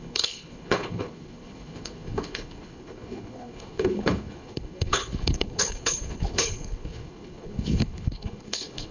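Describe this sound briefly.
Bicycle cable housing being handled and cut with cable cutters: a scattered series of sharp clicks and snaps.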